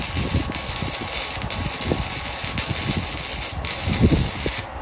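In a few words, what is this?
welding arc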